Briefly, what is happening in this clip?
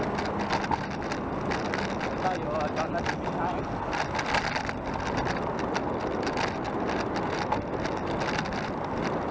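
Steady wind noise on the action camera's microphone while riding a bicycle, mixed with passing road traffic, with frequent short knocks and rattles as the bike runs over the path.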